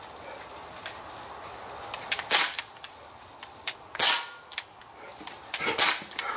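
Crosman C11 CO2-powered semi-automatic BB pistol firing three shots about a second and three-quarters apart, each a sharp crack. Fainter clicks come in between.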